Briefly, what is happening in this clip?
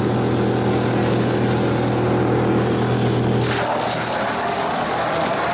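Drum wood chipper running with a steady machine hum.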